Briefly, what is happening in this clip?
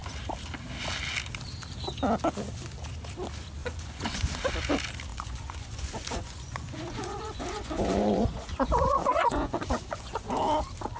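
Chickens clucking on and off, short calls scattered throughout.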